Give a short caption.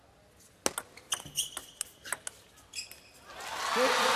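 Table tennis rally: a quick run of sharp clicks as the ball strikes the bats and the table.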